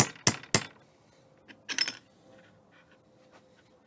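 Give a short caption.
Hammer tapping a new steel roll pin home, metal on metal, to retain the cross pin of a Spartan locker in a Dana 44 differential carrier.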